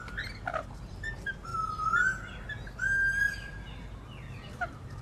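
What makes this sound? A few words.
lorikeet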